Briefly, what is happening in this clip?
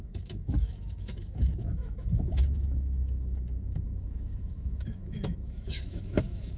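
Keys jangling.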